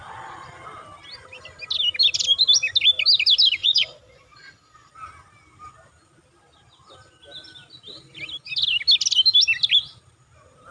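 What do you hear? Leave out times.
A caged kecial kuning, a yellow white-eye, singing in two bursts of fast, high chattering notes.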